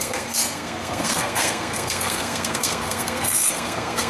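Scattered metallic clinks and clanks of steel being handled on an anvil, including the rattle of the loose chain hold-down being lifted off the workpiece, over a faint steady hum.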